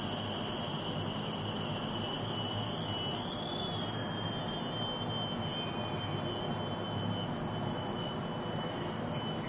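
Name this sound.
insects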